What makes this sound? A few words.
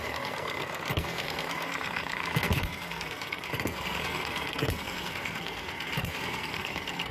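model engine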